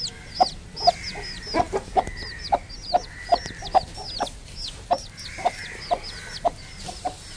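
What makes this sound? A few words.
chicken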